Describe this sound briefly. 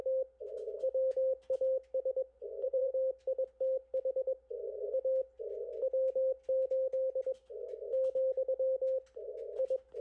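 Morse code (CW) received on an Icom IC-746PRO HF transceiver in the 80-metre band. One steady mid-pitched beat tone is keyed on and off in dots and dashes, with faint static crackles behind it.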